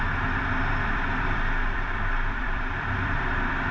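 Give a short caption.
Steady cockpit noise of an F-16 Fighting Falcon in flight, heard inside the cockpit: a constant low hum under a broad rushing hiss from the jet engine and airflow.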